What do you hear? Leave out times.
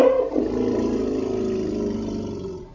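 An elephant calling.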